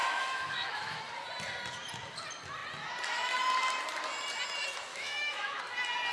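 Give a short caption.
Live court sound of an indoor netball game: shoes squeaking on the court floor and players calling to each other over a murmuring crowd.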